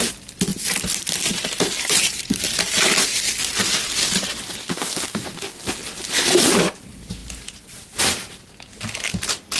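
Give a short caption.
Clear plastic wrapping being torn and peeled off a sealed trading-card box and crumpled, crinkling in irregular bursts that grow denser.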